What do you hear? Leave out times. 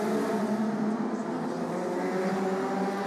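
A pack of BriSCA F2 stock cars racing round a short oval, several engines at once revving up and falling back as the cars lap and pass, their pitches rising and falling over one another.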